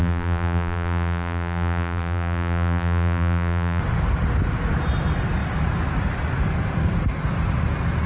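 Rolls-Royce Trent XWB jet engines of an Airbus A350 running, heard as a steady low rumble mixed with wind buffeting the microphone.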